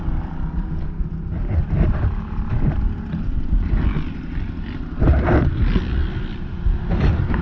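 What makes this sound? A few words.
ATV engine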